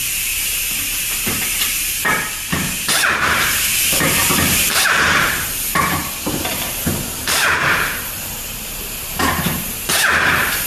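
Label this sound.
air tool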